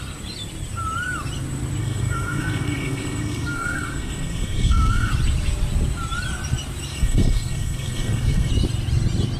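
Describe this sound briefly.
Road traffic: a steady low rumble of motor scooters and vehicles on the road.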